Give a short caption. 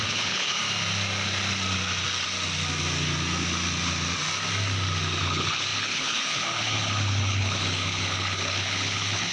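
Electric jigsaw cutting a curve in laminated plywood board, running steadily, with its low hum dropping out briefly several times.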